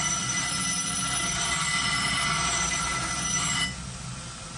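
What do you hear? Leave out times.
Belt sander running, with a steel axe head pressed against the abrasive belt in three long grinding passes. Each pass is a loud, steady, screeching grind.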